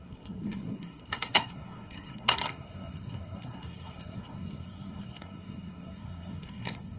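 Sharp plastic clicks and taps as a battery pack is pressed into an RC stunt car's plastic battery compartment, a handful of separate clicks with the loudest about two seconds in, over a steady low hum.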